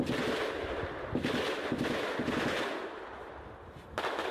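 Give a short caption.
Sustained automatic gunfire: rapid shots running together in long bursts.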